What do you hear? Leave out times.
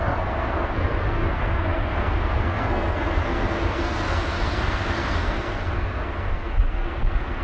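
Boeing 787 Dreamliner's General Electric GEnx turbofans at takeoff thrust during the takeoff roll.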